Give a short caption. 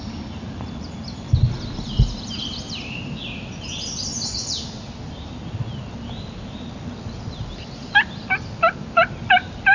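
Turkey calling.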